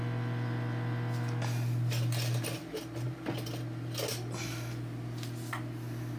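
Microwave oven running with a steady low hum while it heats a tub of store-bought icing to make it pourable; the hum dips briefly about three seconds in, and a few light clicks follow.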